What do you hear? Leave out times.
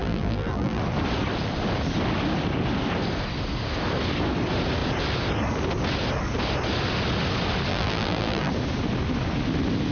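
Steady wind noise buffeting the microphone, mixed with the engine of a Suzuki DR650RSE single-cylinder motorcycle running at an even cruising speed.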